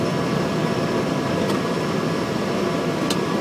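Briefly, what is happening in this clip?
Cessna 208B Grand Caravan's Pratt & Whitney PT6A turboprop and propeller running at low taxi power, heard from inside the cockpit: a steady engine noise with a constant whine.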